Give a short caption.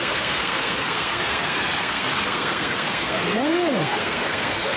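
Steady rush of creek water flowing over rocks.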